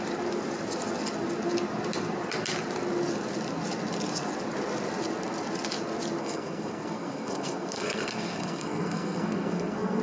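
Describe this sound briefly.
Crumpled paper wrapping rustling as flower stems are handled and gathered into a bouquet, with a few sharp crinkles.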